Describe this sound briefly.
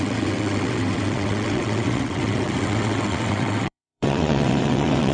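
Boat engine running steadily, heard from on board the boat.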